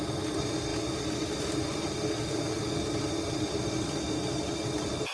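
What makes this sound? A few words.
blowtorch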